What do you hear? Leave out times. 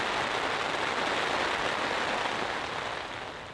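Rain on a tent.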